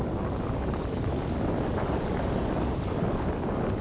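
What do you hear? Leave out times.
Steady, low rushing roar of wind, heaviest in the deep bass.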